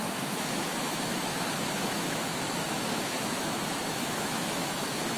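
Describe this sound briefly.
Water rushing through open dam floodgates and spilling over the spillway: a steady, unbroken noise of heavy white water.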